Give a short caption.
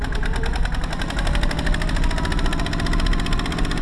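Kubota single-cylinder diesel engine of a two-wheel walking tractor running hard as it hauls a trailer of rice sacks through wet mud.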